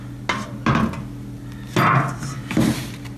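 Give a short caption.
Kitchen clatter of a stainless steel mixing bowl and a wooden spoon against a plastic bowl while a liquid is poured into flour and stirred for dough: about six short knocks and clinks.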